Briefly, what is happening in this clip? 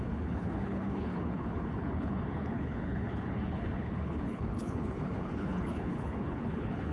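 Strong wind blowing on the microphone: a steady low rumble with no breaks.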